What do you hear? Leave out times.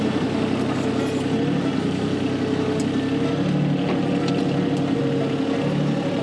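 Volvo EC20 mini excavator's diesel engine running steadily with a steady whine while the boom is worked.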